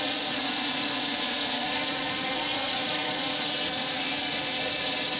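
Small quadcopter drone's brushless motors and propellers whining steadily in flight, the pitch drifting up and down slightly as the motors adjust.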